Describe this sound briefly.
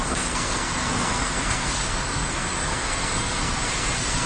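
Steady drone of airport ramp machinery running near the aircraft's open cargo door.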